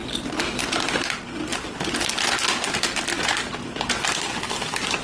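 Two people chewing Herr's creamy dill pickle potato chips, with a rapid, irregular run of crisp crunches.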